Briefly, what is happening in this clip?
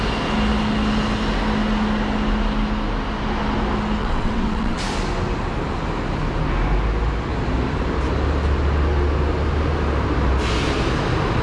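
Motor traffic on a city street: a steady low engine rumble, with three short hisses.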